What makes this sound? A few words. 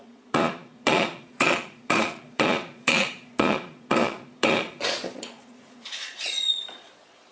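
hammer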